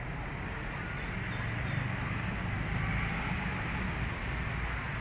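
Steady low rumble of road traffic on the overpass directly above, with no train passing.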